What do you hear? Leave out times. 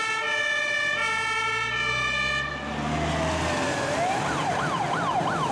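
Fire engine siren on an emergency run.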